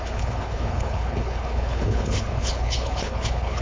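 Precision screwdriver working the tiny screws of an iPhone 11 screen assembly's top bracket: faint scattered light ticks and scrapes of the bit on the screws, more of them in the second half.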